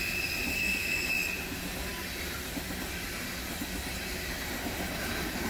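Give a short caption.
Coal train's open-top hopper cars rolling past: a steady low rumble of steel wheels on rail with clicking over the joints.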